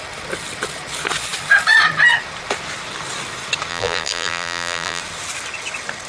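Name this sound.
rooster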